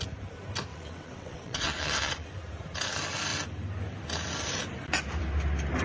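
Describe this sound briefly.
Stick-welding arc crackling and hissing on a steel excavator track idler.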